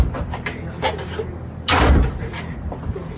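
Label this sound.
bang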